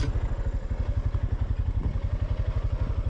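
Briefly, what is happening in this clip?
ATV engine running steadily.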